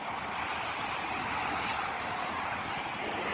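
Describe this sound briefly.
Road traffic noise: a steady hiss of cars passing on the road, with wind buffeting the microphone in uneven low gusts.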